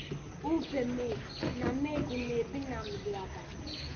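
A continuous, steady, high-pitched insect drone, with quiet talking underneath.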